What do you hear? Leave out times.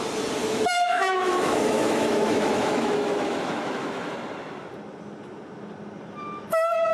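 SNCF train horns sounding in several separate takes, each blast dropping from a high note to a low one.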